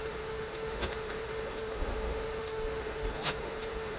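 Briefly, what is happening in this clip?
Close-up eating sounds of two people chewing spicy fried chicken wings by hand: small wet mouth smacks and crackly clicks, a few of them sharp.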